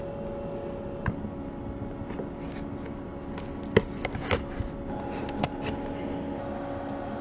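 Scattered clicks and small knocks of hands and a tool working at a van window's inner frame, prying out the small rubber caps over the frame screws. A steady hum runs underneath.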